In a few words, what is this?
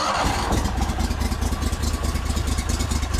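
mud motor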